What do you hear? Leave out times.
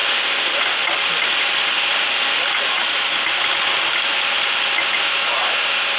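Industrial post-bed sewing machine stitching a leather boot upper: a steady running noise with scattered, irregular clicks from the needle and feed.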